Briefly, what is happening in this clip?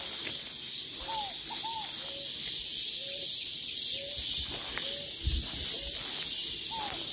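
A steady, high, hissing chorus of insects.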